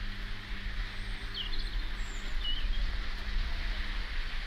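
Outdoor garden sound: a steady low motor hum that cuts out near the end, over a low rumble and hiss, with a few short bird chirps about halfway through.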